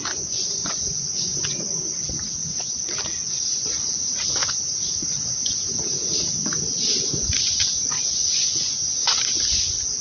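Steady high-pitched drone of an insect chorus from the surrounding forest, with faint scattered crunches of footsteps on the dirt track.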